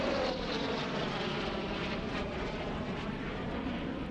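Jet noise from a Dassault Mirage 2000 two-seat fighter in a display flight: a loud, dense roar whose pitch falls in the first half-second as the jet passes, then holds steady and slowly eases.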